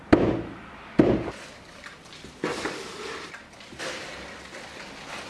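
Two sharp thumps about a second apart, then a rustling of shredded paper packing being pulled out of a cardboard box and dropped.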